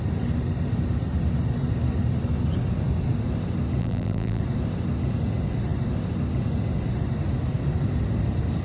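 Motorcycle engine running steadily, a low rumble.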